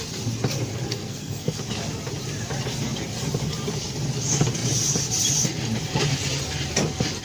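Hand-pulled rickshaw rolling along a paved path: a steady rumble from the wheels with frequent small clicks and knocks from the wheels and wooden cart.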